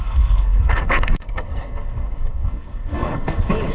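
Close-up handling of a gill net and a freshly caught fish in gloved hands on a small boat, with a cluster of sharp knocks and rustles about a second in, over a steady low rumble.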